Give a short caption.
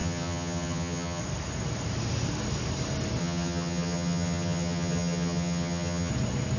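Steady forest ambience: a constant high-pitched insect drone over an even low hiss and rumble.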